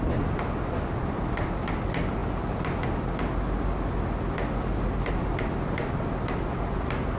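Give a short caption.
A pen tapping and stroking on a writing board as words are written by hand.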